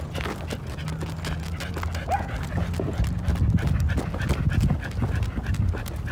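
Corgi panting as it trots on asphalt, with a stream of quick ticks and scuffs from its claws and the walker's footsteps on the pavement.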